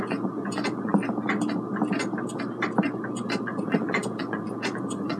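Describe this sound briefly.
Edison Model D phonograph motor gear train spinning freely in its frame.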